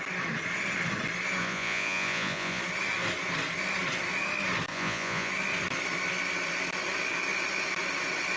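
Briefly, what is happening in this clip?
Electric countertop blender running, its blade whirring through cucumber pieces and water as they turn to a smooth puree, with a steady motor whine.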